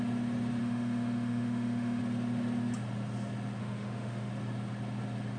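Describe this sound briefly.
Over-the-range microwave oven running with a steady low hum while cooking a frozen steak.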